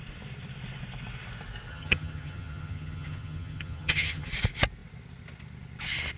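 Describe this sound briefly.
2006 Yamaha Royal Star motorcycle's V4 engine running steadily under way, heard from the seat.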